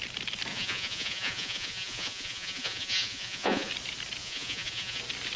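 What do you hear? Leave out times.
Crackling hiss of a worn old film soundtrack, with scattered clicks and a few louder knocks.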